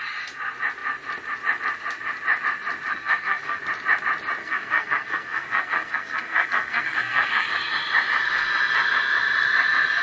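Steam exhaust chuffs from a Bachmann 3F model locomotive's Wheeltappers DCC sound decoder, played through a bass-enhanced speaker in the tender: a rapid, even beat as the engine runs. About two-thirds of the way through the chuffs fade into a steady hiss.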